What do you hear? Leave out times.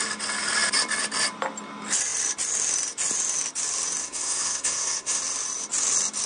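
Long hand-held turning tool cutting into a large log spinning on a wood lathe: a dense, continuous scraping rasp as shavings are peeled off, broken by a few brief pauses when the tool eases off, where the lathe motor's low steady hum shows through.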